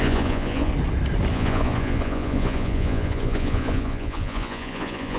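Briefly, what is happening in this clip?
Wind rumbling on the microphone over the tyre noise of a Foes Mixer mountain bike rolling down a dirt and rock trail.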